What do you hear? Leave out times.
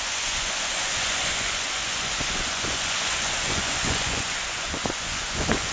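Wind-driven waves breaking and washing up a sandy shore, a steady hiss of surf and wind.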